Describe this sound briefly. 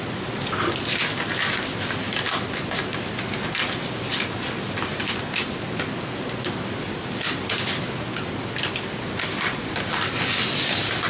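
A craft knife blade cutting through a sheet of barley straws, giving irregular sharp clicks and crackles as it cuts across the straws.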